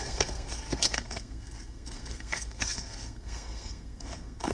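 A boxed die-cast model truck in cardboard and plastic packaging is handled with gloved hands: scattered light rustles and taps, the loudest near the end, over a low steady hum.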